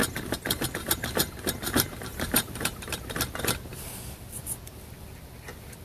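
Light metallic clicks and taps from a small camping stove's folding steel pot-support arms being handled, in a quick uneven run for about four seconds, then a few faint taps.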